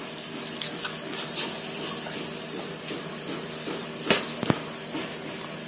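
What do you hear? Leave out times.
Eggs being cracked on a stainless steel bowl and their shells pulled apart by hand: scattered sharp clicks and taps.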